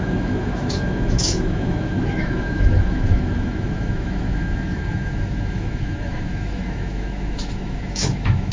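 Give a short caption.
Alstom Citadis tram running slowly along street track, heard from inside the front of the car.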